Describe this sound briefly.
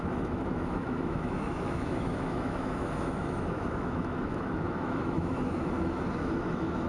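Steady road and engine noise heard from inside a moving car's cabin.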